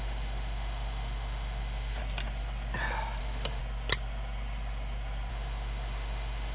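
A 6-inch inline duct fan runs with a steady low hum. A single sharp click comes about three and a half seconds in.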